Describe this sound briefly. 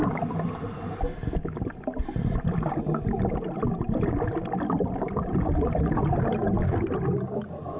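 Scuba breathing heard underwater.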